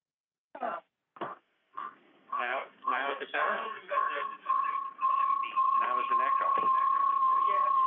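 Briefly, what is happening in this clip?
Audio feedback on a video-conference line.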